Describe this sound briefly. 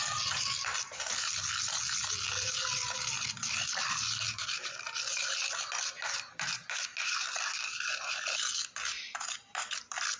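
Plastic spoon stirring thick, lumpy plaster of Paris paste in a plastic bowl: a continuous gritty scraping with scattered clicks of the spoon against the bowl.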